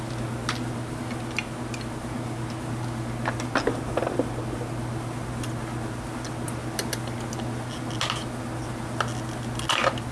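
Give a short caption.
Scattered light clicks and clinks of small metal hard-drive parts, screws and hand tools being handled on a plastic board.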